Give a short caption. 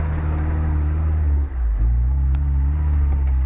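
Lada Niva engine running steadily under load as the car drives through snow.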